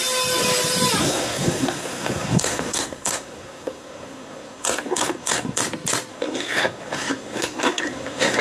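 Pneumatic brad nailer firing a series of sharp shots as nails are driven into carved hardwood panels. There are three shots about two seconds in, then a faster run of about a dozen, roughly three a second.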